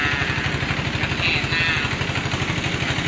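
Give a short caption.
Small river boat's engine running steadily under way, with an even, rapid pulsing beat.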